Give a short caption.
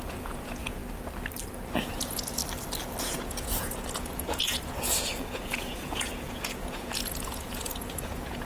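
Close-miked chewing and biting as rice and chicken are eaten by hand, with many scattered sharp clicks over a steady low hum.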